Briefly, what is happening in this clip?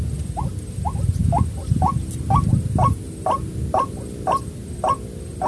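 White-breasted waterhen calling.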